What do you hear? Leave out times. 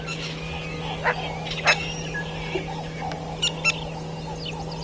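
Egyptian geese and their goslings calling: repeated clusters of short, high-pitched peeps and calls, over a steady low hum.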